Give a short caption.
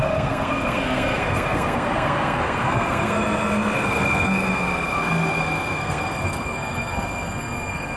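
Valley Metro light rail train pulling into the station: its electric drive whine falls in pitch as it slows to a stop, over a steady rolling rumble.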